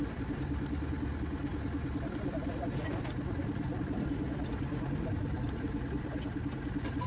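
An engine idling steadily with an even, rapid pulse. It stops abruptly near the end.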